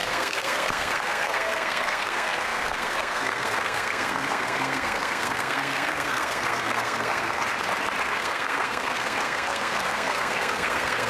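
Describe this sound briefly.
A large audience applauding steadily and at length, with voices faintly under the clapping.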